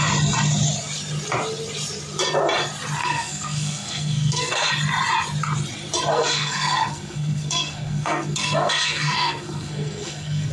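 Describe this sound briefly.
Metal spoon stirring chopped chicken gizzards and liver through thick masala in a metal pan: irregular scrapes and clinks against the pan, over a steady low hum.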